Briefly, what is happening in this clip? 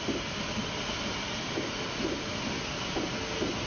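Steam locomotive 46115 Scots Guardsman, an LMS Royal Scot class 4-6-0, standing and hissing steam steadily, with light irregular ticks underneath.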